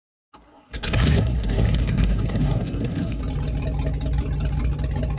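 Motorboat engine running steadily, cutting in loudly about a second in after a moment of silence.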